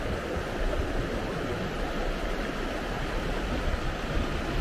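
Glacial meltwater stream flowing steadily.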